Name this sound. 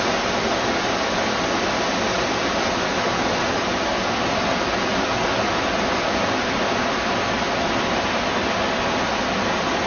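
waterfall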